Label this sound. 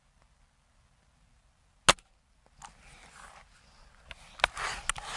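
air rifle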